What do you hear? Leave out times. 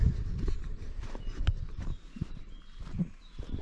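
Footsteps on a leafy woodland path with irregular knocks and rustling, close to a handheld action camera's microphone.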